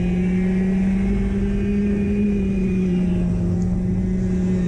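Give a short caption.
Racing kart engine heard onboard, revving up and down with speed through the corners.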